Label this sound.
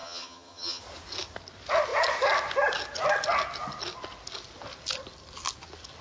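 dog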